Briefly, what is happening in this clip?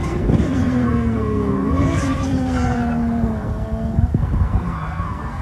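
Drift cars' engines revving hard, their pitch climbing and dropping again and again, with tyres skidding under them.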